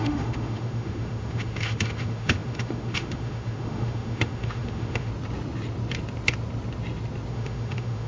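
A dozen or so faint, light clicks and ticks, irregularly spaced, from small metal parts and the plastic shell of a model passenger car being handled, over a low steady hum.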